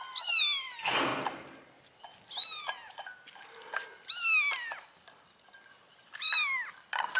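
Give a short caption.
Young kittens meowing again and again, thin high-pitched cries that slide down in pitch.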